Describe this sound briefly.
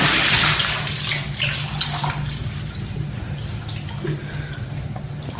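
Bathwater sloshing and splashing as a person moves about in a filled bathtub.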